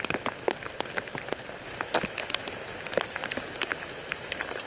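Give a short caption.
Rain.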